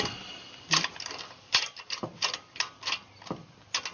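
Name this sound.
ratchet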